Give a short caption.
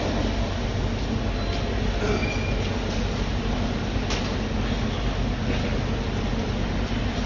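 A steady low mechanical rumble.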